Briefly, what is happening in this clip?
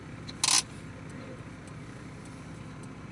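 Steady low hum of a motor vehicle's running engine, with cars passing by on the highway.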